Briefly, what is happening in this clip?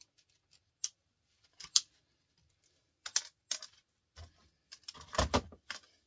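Small plastic-and-metal microwave micro switches being handled, clicking and rattling against each other: a few sharp single clicks.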